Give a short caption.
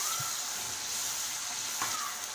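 Hilsa fish pieces sizzling steadily as they fry in hot oil and onion paste in a karahi, with a spatula stirring and turning them.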